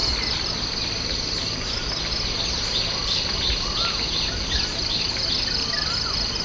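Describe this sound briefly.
Morning outdoor ambience of birdsong.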